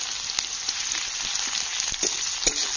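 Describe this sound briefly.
Sliced onions sizzling steadily in hot oil in a metal kadai.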